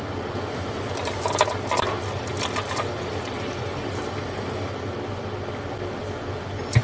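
7-Eleven Seven Cafe coffee machine running with a steady low hum while a thin stream of hot coffee pours into a paper cup. A few clicks come about one and a half to three seconds in, and one sharp click near the end.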